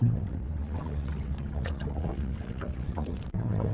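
On board a small boat: wind on the microphone with small scattered knocks and ticks, and one louder knock just after the start. After a brief dip near the end, a steady low hum sets in.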